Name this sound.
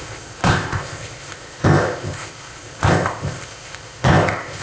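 bread dough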